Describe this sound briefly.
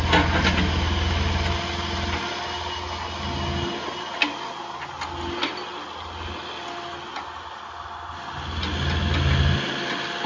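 Kubota KX080-4 midi excavator's four-cylinder diesel engine running.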